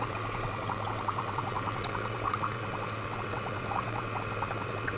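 Hydrogen gas bubbling from a tube into soapy water: a fine, irregular crackle of small bubbles forming and popping, several ticks a second, over a steady low hum.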